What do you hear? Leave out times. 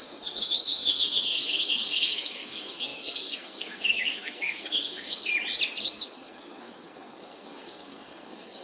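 Birds chirping and singing in rapid gliding notes, with short lulls.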